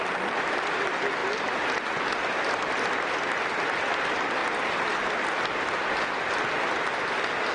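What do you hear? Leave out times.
Large congregation applauding in a big church.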